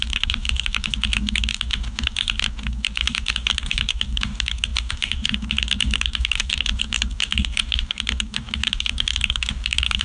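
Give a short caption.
Steady fast typing on a Newone Twilight TKL gasket-mount custom mechanical keyboard fitted with TTC Holy Panda tactile switches: a dense run of keystroke clacks.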